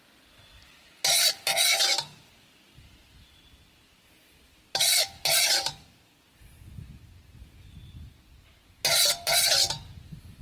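A metal spoon scraping the bottom of a metal pan to scoop up lemon sauce, three times about four seconds apart, each time as two quick rasping scrapes with a faint metallic ring.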